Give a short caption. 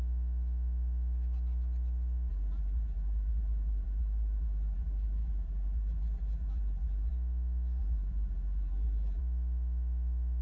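Steady electrical mains hum: a constant low tone with a ladder of fainter higher overtones, unchanging throughout.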